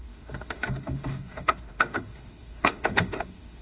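Black iron hook-and-eye latch on a wooden hutch door being fastened: a series of sharp metal clicks and taps as the hook swings and drops into its eye, the loudest about three seconds in.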